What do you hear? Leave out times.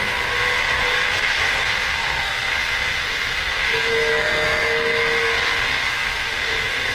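Triumph Herald 1200's four-cylinder engine running as the car drives, over steady road and wind noise.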